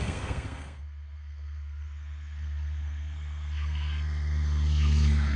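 The engine of a vehicle towing a kayak as a sled over snow, running with a steady low drone that grows louder about four and a half seconds in, then eases off near the end.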